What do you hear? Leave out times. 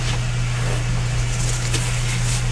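A steady low hum.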